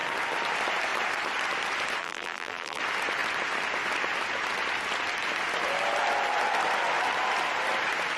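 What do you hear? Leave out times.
A concert hall audience applauding an orchestra with sustained, dense clapping.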